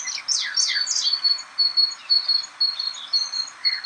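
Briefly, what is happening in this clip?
Several songbirds singing and calling at once, a busy mix of short high chirps and trills.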